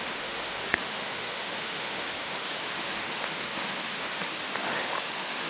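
Steady rain falling on a small river's surface, an even hiss, with a single faint click about half a second in.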